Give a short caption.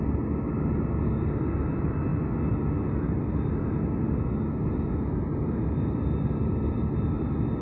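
Steady cabin noise of a jet airliner climbing out after take-off: engine drone and rushing airflow heard from inside the cabin, with a faint steady whine over it.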